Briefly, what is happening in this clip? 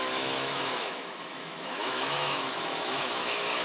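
Workshop power tool running.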